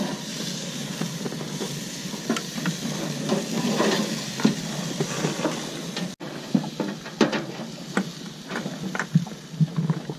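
Burger patties sizzling on a grill, with scattered clicks and scrapes of a metal spatula against the grate as they are turned.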